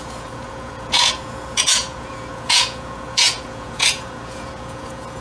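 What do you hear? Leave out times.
Knife trimming pie dough against the rim of a cast-iron pie pan.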